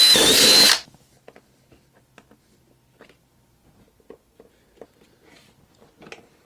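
Cordless drill with a 25/64-inch bit boring through the thin plastic wall of a storage tote for about a second, its whine rising and then holding before it stops suddenly. Then come faint clicks and rubbing as a rubber top-hat grommet and airline tubing are pushed into the new hole.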